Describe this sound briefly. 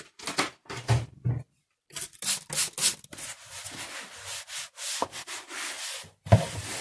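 Rustling and rubbing of things being handled and moved about while tidying, in irregular short bursts with a few sharper knocks between them.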